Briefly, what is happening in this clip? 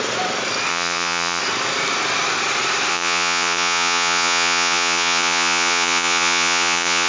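UD Quester tractor-trailer's diesel engine pulling a loaded trailer up a steep grade, growing louder as the truck approaches and passes close by.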